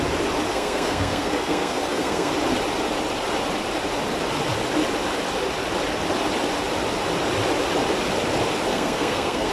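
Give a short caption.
A river flowing: a steady, unchanging rush of water.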